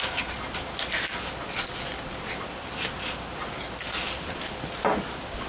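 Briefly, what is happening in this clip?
Braided hay twine rustling and scraping as it is wrapped and pulled tight around a forged steel knife handle by hand, with scattered light clicks and taps.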